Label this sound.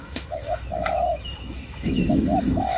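dove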